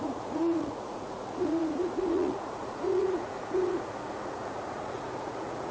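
Great horned owl hooting: a series of about six deep, even-pitched hoots, with a quick stuttered run of three in the middle, over a steady hiss.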